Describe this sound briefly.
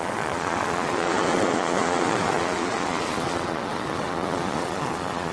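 Ocean surf washing and breaking against a rock shelf, a continuous rushing wash.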